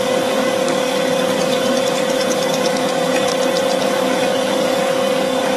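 Steady electrical hum, with a faint run of quick clicks about one to three and a half seconds in.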